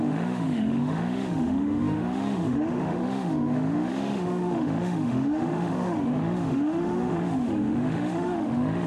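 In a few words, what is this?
UTV engine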